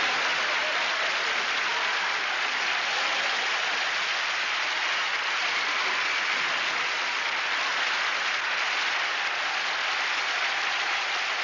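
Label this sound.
audience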